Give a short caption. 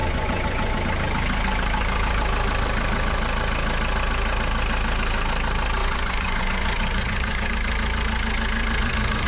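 Small inboard marine diesel engine running steadily at idle after a test start, with the freshly re-bolted starter motor having started it.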